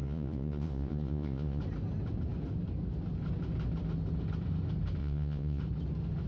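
Inside an Airbus A320-family airliner's cabin during the landing: loud, steady rumble of the engines and of the wheels rolling on the runway, with faint light knocks. A low drone grows stronger about three seconds in.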